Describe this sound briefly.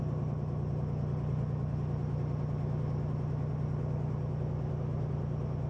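Vintage Árpád diesel railbus running along the track, heard from inside its driver's cab: a steady engine drone mixed with the running noise of the wheels on the rails.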